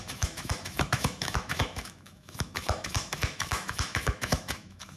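A deck of oracle cards shuffled by hand: a quick run of light card clicks, about six a second, pausing briefly about two seconds in and again near the end.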